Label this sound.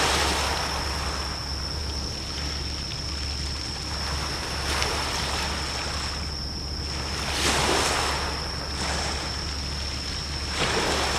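waves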